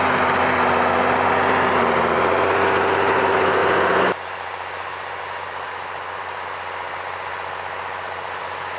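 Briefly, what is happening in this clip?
Farm tractor's diesel engine working steadily under load while pulling a plough, growing louder as it comes closer.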